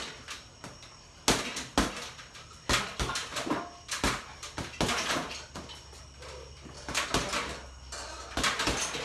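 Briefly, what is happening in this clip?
Boxing-gloved punches landing on a hanging heavy bag in quick flurries of several blows each, with short pauses between the combinations.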